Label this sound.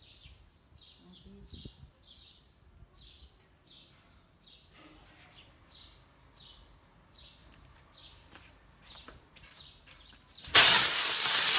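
firework rocket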